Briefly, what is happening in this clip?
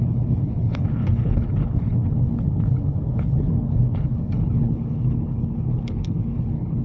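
Inside the cabin of an Opel Zafira pulling away.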